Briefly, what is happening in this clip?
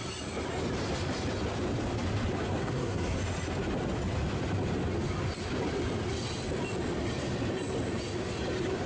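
Loaded coal train's open-top cars rolling past on curved track, steel wheels squealing steadily against the rails with some clacking over the rail joints.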